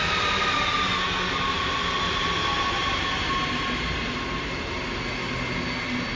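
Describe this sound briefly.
RRX Siemens Desiro HC electric multiple unit braking into the station over the rumble of its wheels.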